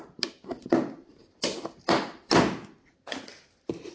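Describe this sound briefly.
Scissors slitting packing tape and plastic strapping on a cardboard TV box.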